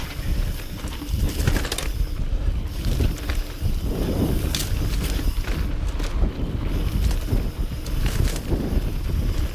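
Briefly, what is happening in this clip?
Mountain bike riding fast down a dirt singletrack: tyres rolling on dirt and the bike rattling and knocking over bumps, with a steady low wind rumble on the camera mic.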